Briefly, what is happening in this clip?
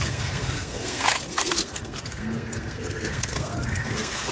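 Wet sand-cement chunks crushed and crumbled by hand in a tub of water, gritty crumbs crunching and dropping into the water. A bird calls in the background.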